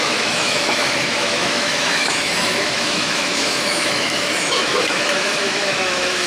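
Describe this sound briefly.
Steady hissing background noise.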